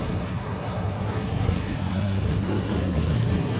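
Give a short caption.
Piston engines and propellers of single-engine light planes, a Piper PA-28 Archer and a Cessna 172S Skyhawk, droning overhead while climbing out shortly after take-off. The steady drone swells and eases several times as the planes pass.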